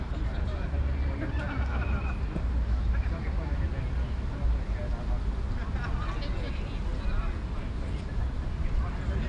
"Reading on Sunday at Valentino Park in the time of COVID19" soundscape
Chapter LXXXVI of Ascolto il tuo cuore, città. I listen to your heart, city
Sunday May 24th 2020. San Salvario district Turin, staying at Valentino park to read a book, seventy five days after (but day twenty-one of of Phase II and day ight of Phase IIB abd day two of Phase IIC) of emergency disposition due to the epidemic of COVID19.
Start at 1:18 p.m. end at 1:52 p.m. duration of recording 34’’53”
Coordinates: lat. 45.0571, lon. 7.6887